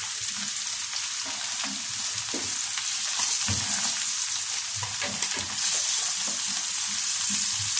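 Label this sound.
frying oil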